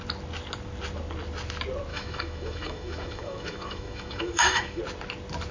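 Close-up chewing of grilled octopus, with many small wet mouth clicks, and one short, sudden loud noise about four and a half seconds in.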